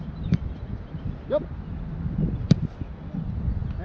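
Soccer ball struck twice, a light sharp knock about half a second in and a louder one about two-thirds of the way through, over a steady low wind rumble on the microphone.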